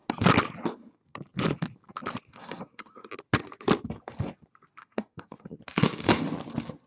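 Handling noise on the camera's microphone: a run of irregular rubs and knocks as the camera is gripped and moved, dying away near the end.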